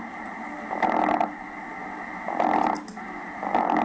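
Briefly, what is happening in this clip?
EMG amplifier loudspeaker playing a classic myokymic discharge.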